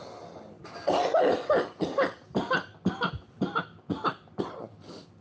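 A man's coughing fit from a toke of cannabis smoke: a breath out, then a rapid run of about a dozen short coughs that weaken as they go, and one more loud cough near the end.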